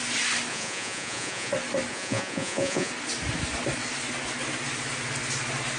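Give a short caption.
Black metal motorcycle top case being handled and tilted.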